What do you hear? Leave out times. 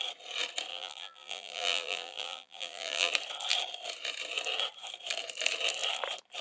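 Freshly sharpened adjustable spade bit, turned by a hand brace, boring a 1 1/4-inch hole through oriented strand board. The cutter scrapes and tears off shavings steadily, with a few short breaks. This is the sound of a sharp bit cutting cleanly.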